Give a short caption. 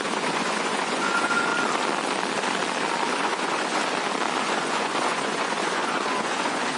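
Heavy rain falling steadily on a paved lane and its standing floodwater, an even hiss. A few faint short whistle-like notes come through behind it.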